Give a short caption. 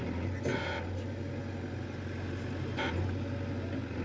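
JCB backhoe loader's diesel engine running steadily while the backhoe arm digs in wet mud, with a few short knocks and clanks.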